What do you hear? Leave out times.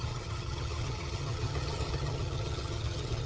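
Modified Jeep Grand Cherokee Trackhawk's supercharged 6.2-litre Hemi V8, fitted with an aftermarket camshaft, idling steadily through its exhaust.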